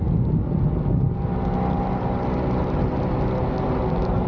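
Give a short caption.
Supercharged Sea-Doo engine driving a mini jet boat under way.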